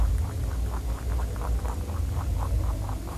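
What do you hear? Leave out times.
Two rabbits gnawing and chewing a raw carrot: a rapid, steady run of crisp crunches, picked up close by a small microphone beside them.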